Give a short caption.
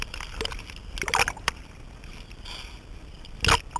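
Surf water sloshing and splashing over a camera held at the surface.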